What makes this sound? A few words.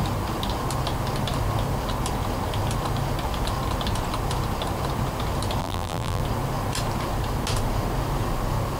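keyboard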